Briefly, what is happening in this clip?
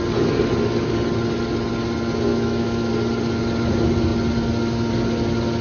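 Hydraulic power unit of a scrap metal baler, its electric motors driving the hydraulic pumps, running with a steady hum.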